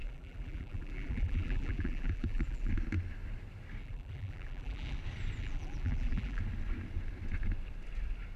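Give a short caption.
Mountain bike riding down a loose gravel trail: tyres rolling over stones with many small clicks and knocks as the bike rattles over bumps, and wind buffeting the microphone as a heavy low rumble.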